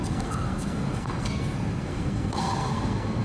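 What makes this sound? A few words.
tennis ball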